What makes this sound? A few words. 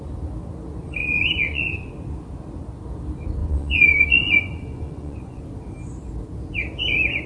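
bird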